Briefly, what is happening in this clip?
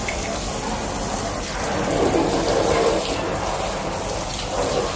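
Water running and splashing into an inflatable paddling pool as it is filled, swelling and easing in strength.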